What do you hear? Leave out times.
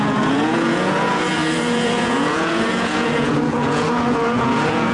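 Several stock-car engines racing on a dirt oval, overlapping one another. Their pitches keep rising under acceleration and dropping off again as the cars run through the turns, a continuous loud engine noise.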